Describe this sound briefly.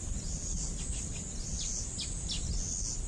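Rural field ambience.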